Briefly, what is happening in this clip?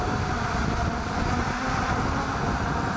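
Brushless motors and propellers of an MJX Bugs 3 quadcopter running in flight, picked up by a camera mounted on the drone: a steady whine of several tones that shift in pitch now and then with the throttle, over a low wind rumble.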